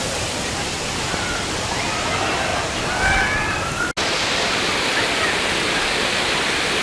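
Rushing water of a waterfall and stream cascading over rocks, a steady hiss. Faint distant voices show through in the first half, and the sound breaks off for an instant a little after three and a half seconds in.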